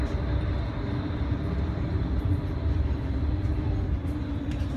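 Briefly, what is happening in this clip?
Steady low rumble and hum of the ferry's engines, heard inside the passenger cabin.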